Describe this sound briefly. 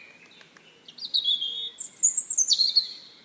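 Songbird singing.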